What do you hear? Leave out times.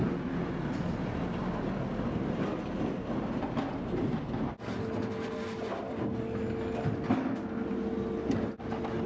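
Log yard machinery running: a timber lorry's hydraulic loader crane unloads logs onto the sorting-line conveyor.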